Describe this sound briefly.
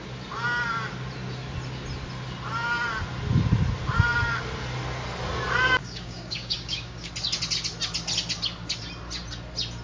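A crow cawing.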